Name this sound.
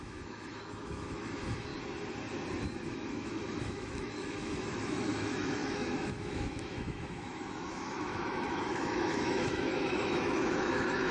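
jet engine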